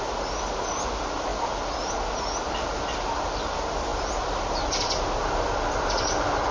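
Short rising bird chirps and a few quick chattering trills over a steady rushing background that grows slowly louder: a distant train approaching.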